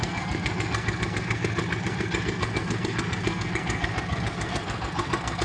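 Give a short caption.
Fishing boat's inboard engine running steadily with a fast, even chugging, loud and close.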